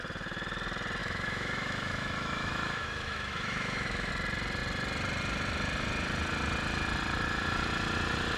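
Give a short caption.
Moto Guzzi Falcone's single-cylinder engine pulling away and accelerating, its note rising and falling with a few brief breaks as it changes up. Wind buffeting on the microphone grows louder as speed builds.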